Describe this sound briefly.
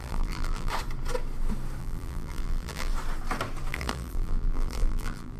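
Cardboard scraping and rubbing as a tight-fitting wooden inner box is worked against its cardboard outer box, with scattered taps and a few louder knocks of hands and box.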